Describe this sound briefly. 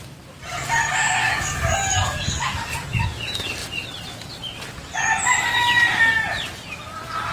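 Chickens.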